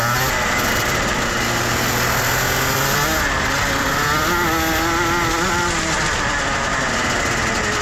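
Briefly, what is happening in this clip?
Junior Rotax 125cc single-cylinder two-stroke kart engine running hard, its pitch climbing and falling again and again as the kart speeds up and slows down around the track.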